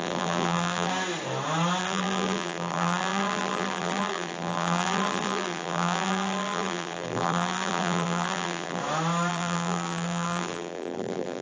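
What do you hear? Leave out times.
Two-stroke chainsaw cutting a tree branch.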